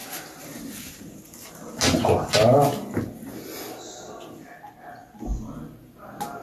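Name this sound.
voice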